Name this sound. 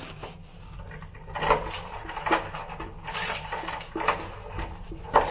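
handling noise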